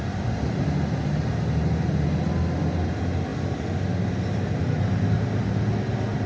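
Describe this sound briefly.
Inside a moving coach bus: a steady engine drone and road rumble.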